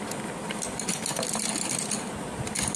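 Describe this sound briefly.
Wooden pencils clicking and clacking against one another as a handful is handled and sorted, in two spells of light clatter.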